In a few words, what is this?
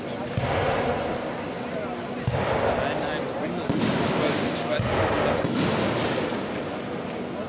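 fireworks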